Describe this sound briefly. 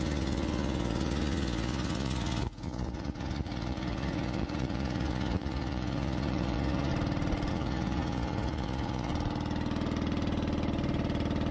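Outrigger bangka boat's inboard engine running steadily underway, heard from on board.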